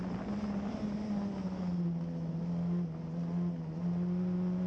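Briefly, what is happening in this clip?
Classic Formula Ford's 1600 cc Ford Kent four-cylinder engine at race speed, heard onboard: the engine note climbs steadily through each gear and drops sharply at each gear change, several times, with wind rushing past the open cockpit.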